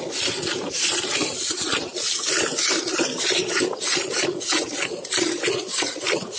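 Hand-milking a cow into a steel bucket: jets of milk squirt into the bucket with a rhythmic hissing spray, one burst for each squeeze of a teat, several a second, into milk already partly filling the pail.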